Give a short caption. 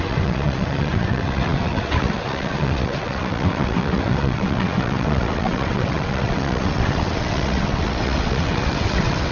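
CSX autorack freight cars rolling across a steel girder railroad bridge: a steady rumble and clatter of wheels on rail.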